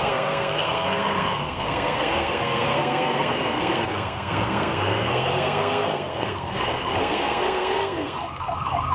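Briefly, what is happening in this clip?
Several demolition derby cars' engines revving up and falling back over one another, a dense overlapping din.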